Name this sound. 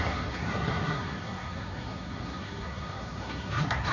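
reversing alarm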